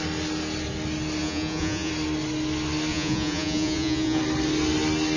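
Backpack-mounted engine of a rice reaper (brush-cutter-type paddy harvester) running at high speed, a steady drone with slight rises and dips in pitch as the blade cuts through standing paddy.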